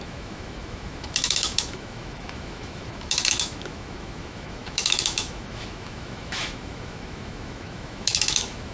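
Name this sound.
ratchet wrench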